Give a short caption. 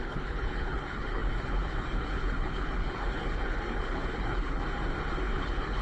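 Steady wind rush and road noise from a motorcycle cruising at constant speed, heard through a bike-mounted camera, with heavy low rumble on the microphone and no change in pace.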